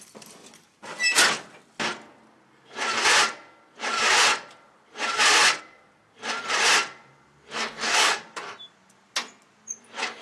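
A series of rasping scrapes, roughly one a second, each about half a second long.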